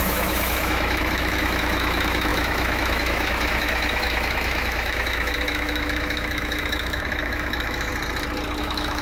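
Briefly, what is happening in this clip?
Scania P380 tractor unit's diesel engine idling steadily.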